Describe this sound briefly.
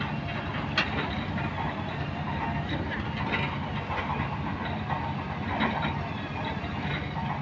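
Kobelco hydraulic excavator's diesel engine running steadily as it works, with scattered sharp knocks and clacks.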